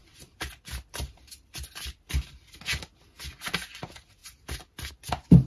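A deck of tarot cards being shuffled by hand: a quick, uneven run of soft card flicks and slaps, with one louder knock of the deck about five seconds in.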